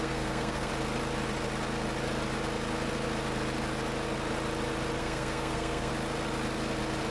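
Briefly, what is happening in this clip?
Craftsman push mower's small gas engine pull-started with a new air filter fitted: two short pulls.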